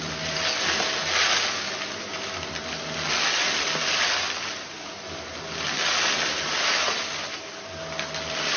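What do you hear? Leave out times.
Shark stick vacuum running on a shag rug and sucking up small rocks.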